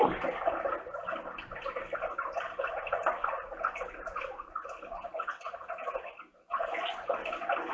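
Wet, sticky sounds of instant ramen noodles coated in egg being lifted with chopsticks and slurped and chewed. A short break comes about two-thirds of the way through.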